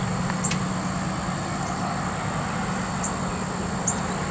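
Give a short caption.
A steady low engine hum with no change in pitch, under a faint, constant high trill and a few short high chirps.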